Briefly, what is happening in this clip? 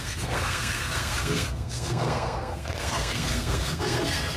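Bristles of a small paint brush scrubbing and dabbing primer onto the inside of a metal lathe base, in short irregular strokes.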